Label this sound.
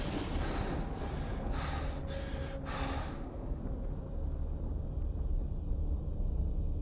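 breathing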